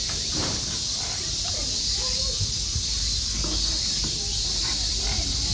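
Steady outdoor background hiss with faint, distant voices of people; the walking tortoise makes no distinct sound.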